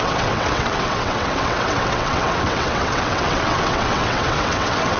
Berlin Bürknerstr., backyard window - light ice rain, thunder